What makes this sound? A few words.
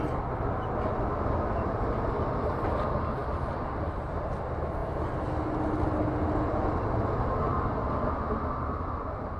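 freight train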